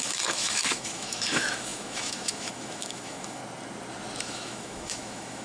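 Paper planner stickers being peeled from their backing sheet and placed on the page: a quick cluster of crackly clicks in the first second, then a few soft, scattered ticks.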